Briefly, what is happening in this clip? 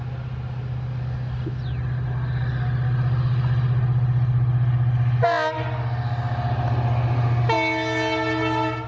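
EMD WDP-4 diesel locomotive with a two-stroke V16 engine, running under power and growing steadily louder as it approaches.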